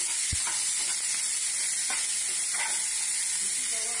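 Chickpeas, tomatoes and onions sizzling steadily in a kadai while a metal ladle stirs them, scraping the pan a few times, with one sharp knock about half a second in.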